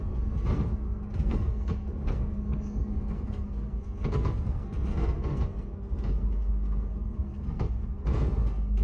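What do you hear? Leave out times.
Cabin noise aboard a moving public-transport vehicle.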